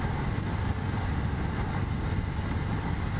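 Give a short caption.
Steady road and engine noise of a car being driven, heard from inside the cabin: a continuous deep rumble with tyre hiss above it.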